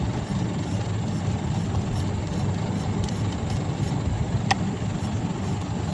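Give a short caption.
Sparse, light clicks and ticks of a screwdriver's metal tip on the screws of a plastic stand-fan motor housing as they are turned, over a steady low background hum.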